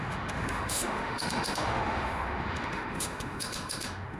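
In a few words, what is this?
ratchet wrench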